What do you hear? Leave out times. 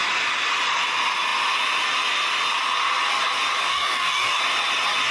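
Handheld Conair hair dryer running steadily, blowing air through a dog's coat.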